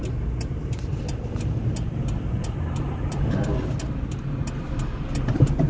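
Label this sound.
car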